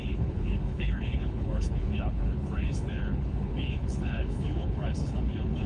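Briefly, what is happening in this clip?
Steady, loud engine and road noise inside a moving semi-truck's cab, with a man's voice talking over it.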